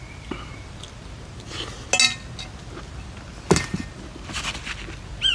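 A spoon clinks sharply against an enamel bowl once, with a brief metallic ring, followed about a second and a half later by a duller knock as the bowl is set down. Light rustling and a short high chirp come near the end.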